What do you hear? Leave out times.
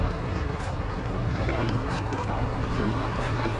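Wind buffeting the microphone over an off-road truck's engine running, with scattered clicks and knocks through it.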